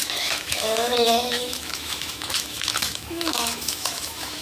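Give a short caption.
Foil chewing-gum wrapper crinkling as a stick of gum is unwrapped by hand, a run of small, irregular crackles.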